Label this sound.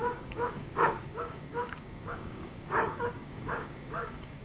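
dog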